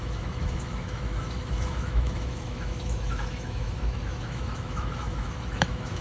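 Reef aquarium water circulating: a steady low rumble from the pumps with light trickling and dripping, and a faint steady hum. A single sharp click comes about five seconds in.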